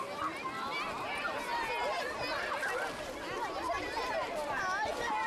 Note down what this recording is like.
A sweltering mid Summer afternoon at the beach. This recording was made while I simply walked the length of the beach, cutting through the middle of the crowd. On the left you will hear children near the beach's edge and those splashing around in the shallow water. On the right are even more crowds of children, creating a claustrophobic atmosphere with one single recording. Tascam DR-07, no real edits.